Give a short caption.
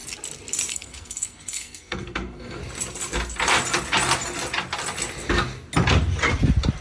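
A bunch of keys jangling as someone sorts through them for the right one at a door lock.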